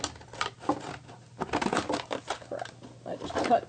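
Scissors cutting through stiff clear plastic packaging, which crinkles and crackles as it is handled and pulled open, in a run of short sharp snips and clicks that is busiest and loudest about halfway through.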